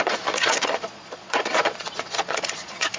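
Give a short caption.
Fast ratcheting clicks in several short bursts, with scraping and light knocks of metal parts, from hand work on a scooter frame during reassembly.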